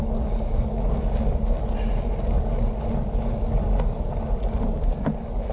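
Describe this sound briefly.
Wind rushing over a bicycle handlebar camera's microphone, with the tyres rumbling on the pavement.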